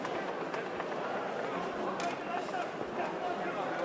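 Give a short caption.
Indistinct voices of hurlers and onlookers calling out around the pitch over a steady outdoor background.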